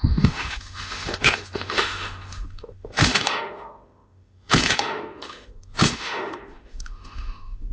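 Three shots from a Stoeger M3000 semi-automatic 12-gauge shotgun fired at a passing duck, the second and third each about a second and a half after the one before. Rustling and a lighter knock come before the first shot.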